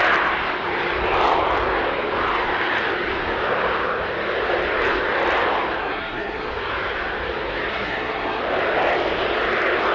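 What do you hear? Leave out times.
AV-8B Harrier II's Rolls-Royce Pegasus vectored-thrust turbofan holding the jet in a hover.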